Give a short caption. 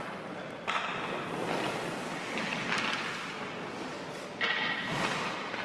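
Ice skate blades scraping the ice as a goalie pushes and stops.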